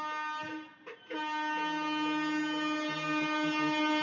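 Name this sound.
train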